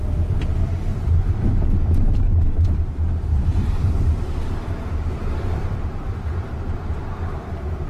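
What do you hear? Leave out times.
Cabin sound of a Jaguar I-PACE electric car pulling away from a stop.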